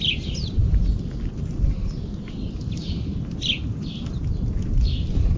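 Small songbirds at a ground feeding spot giving short, high chip calls, repeated every second or so, over a steady low rumble with a few soft thumps.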